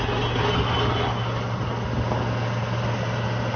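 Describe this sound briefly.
Diesel engine of a 1994 Caterpillar CS563 vibratory smooth-drum compactor running, a steady low hum over mechanical noise.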